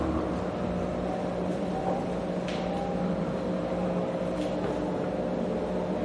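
A steady electrical or mechanical hum with a constant low drone, and two faint clicks about two and a half and four and a half seconds in.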